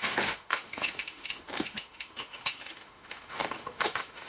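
Snap-off utility knife cutting the tape along the seam of a polystyrene foam box: a run of irregular scratchy clicks and scrapes as the blade works against the tape and foam.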